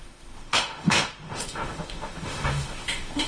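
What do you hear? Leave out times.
Two people coughing and spluttering after swallowing dry chilli powder: a string of short, sharp coughs.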